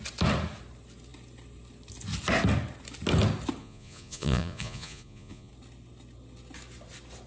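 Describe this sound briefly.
Chef's knife chopping an onion on a plastic cutting board.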